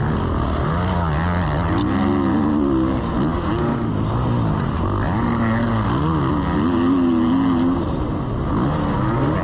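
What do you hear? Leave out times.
Motocross bike engine racing flat out.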